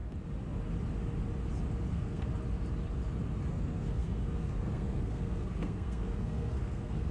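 Airbus A319 cabin noise on final approach: a steady low rumble of engines and airflow, with a constant hum running through it.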